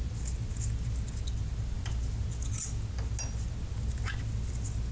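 A few light clicks and clinks of small cell parts being handled on a lab bench, over a steady low hum.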